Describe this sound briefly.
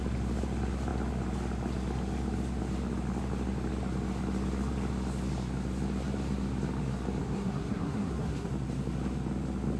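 An engine running steadily at constant speed, a low drone with a steady hum and no changes in pitch.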